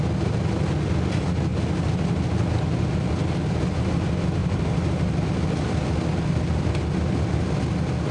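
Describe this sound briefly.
Cabin noise inside a Belkommunmash AKSM-84300M low-floor tram running along the line: a loud, steady low rumble with no change in pitch.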